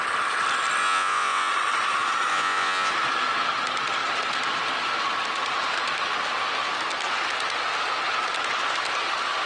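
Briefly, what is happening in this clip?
HO-scale Bachmann Great Northern F7 locomotive and passenger cars running on model track: a steady motor whine with the rattle of wheels rolling on the rails.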